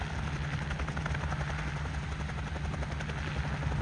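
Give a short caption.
Helicopter running close by, its main rotor beating in a fast, even chop.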